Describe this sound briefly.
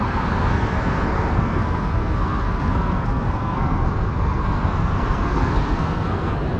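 Steady road traffic noise from a busy multi-lane highway below, cars passing without a break.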